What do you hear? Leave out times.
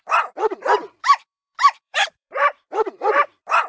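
Recorded dog barks from Google Search's dog easter egg, one short bark for each click of the paw button.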